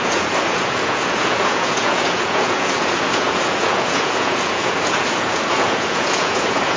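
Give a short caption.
A steady, even hiss with faint scattered ticks, unchanging throughout.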